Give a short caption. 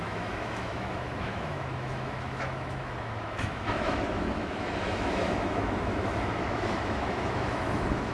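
Rushing wind-like noise over a steady low mechanical hum.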